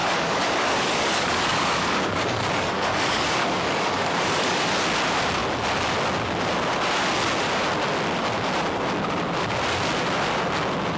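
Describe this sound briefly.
Wooden roller coaster train running on its track, heard from a rider's microphones in the front car.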